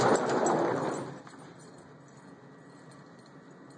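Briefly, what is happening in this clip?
Dogs' claws clicking and scrabbling on a hard floor as they rush to the door.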